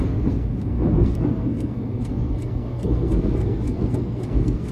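Steady low rumble of a moving train heard from inside the carriage, with faint high ticks about four times a second.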